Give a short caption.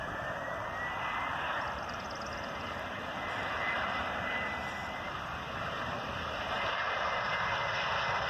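Jet engines of a Boeing 737 freighter on final approach and flaring to land.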